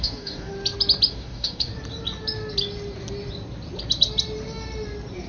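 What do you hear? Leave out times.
Himalayan (grey-crowned) goldfinch singing: fast twittering runs of high notes in several bursts, with a lower, slower note repeating underneath.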